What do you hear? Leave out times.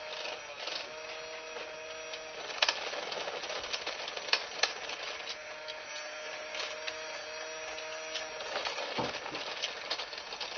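Battery-powered toy fishing game running: its small motor whirs steadily as the ponds turn, with steady tones that come and go, and a few sharp plastic clicks from the rods and fish.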